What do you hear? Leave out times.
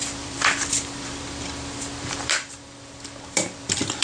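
Light clicks and taps of small hard objects being handled on a workbench.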